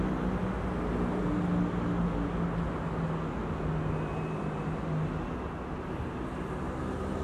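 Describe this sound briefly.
City road traffic: cars passing steadily.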